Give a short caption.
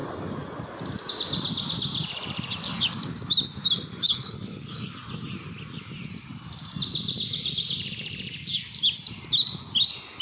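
Birdsong.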